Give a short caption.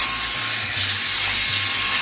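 Mini vacuum cleaner and blower with a brushless motor running continuously: a steady high whine over a loud rush of air. The air noise shifts as the long nozzle is moved around the keyboard.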